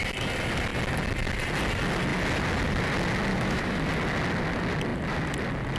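Formula 500 racing snowmobile's two-stroke engine running at racing speed, heard from the sled's own hood, loud and steady, mixed with heavy wind rushing over the microphone.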